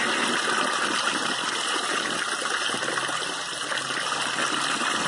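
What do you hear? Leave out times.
1933 Eljer Texas toilet flushing a dish towel down.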